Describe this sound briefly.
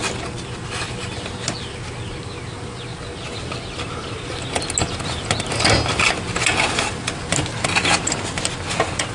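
Gloved hands working crankcase heater wires loose from an air-conditioner contactor.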